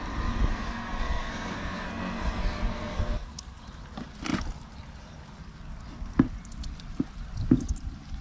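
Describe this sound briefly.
Wind buffeting the microphone.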